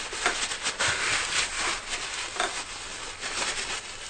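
A crumpled towel rubbing and wiping out the empty bearing seat of a bicycle suspension link, a steady crinkling rustle with a few faint clicks of the metal link in the hand.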